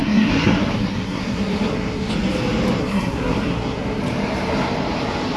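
Domestic cat purring steadily, a close low rumble, with a single sharp click near the end.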